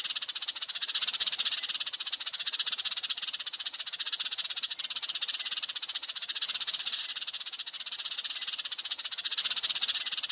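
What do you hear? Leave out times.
A flock of Eurasian tree sparrows chirping and chattering continuously in a dense chorus of flock-gathering calls.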